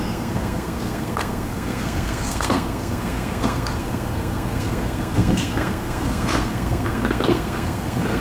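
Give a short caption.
Oreo sandwich cookies being chewed, with a dozen or so faint irregular crunches and clicks over a steady low room hum.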